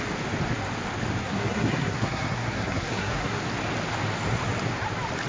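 Wind buffeting the microphone over the steady wash of choppy sea.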